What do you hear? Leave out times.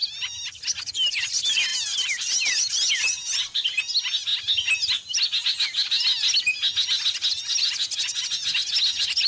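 Bird-lure recording: a dense chorus of many small songbirds chirping and trilling over one another without pause. It is billed as a mix of bulbuls (kutilang) and flycatchers (sikatan), played to draw wild birds in.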